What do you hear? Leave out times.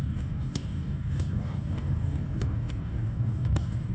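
Scattered sharp thuds of soccer balls being struck in a goalkeeper shot-stopping drill, about seven in all.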